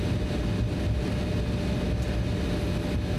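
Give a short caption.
Cabin noise of an Embraer E170 taxiing: a steady low rumble from its turbofan engines running near idle, with a faint steady tone above it.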